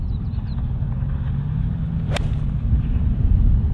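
A golf iron striking the ball in a full swing: one sharp, short click a little over two seconds in.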